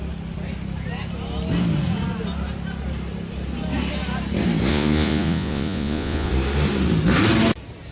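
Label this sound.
vehicle engine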